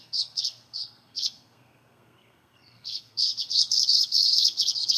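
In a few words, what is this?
songbird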